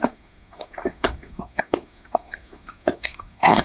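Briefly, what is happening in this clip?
Eating corn on the cob: kernels bitten off and chewed with irregular sharp crunches.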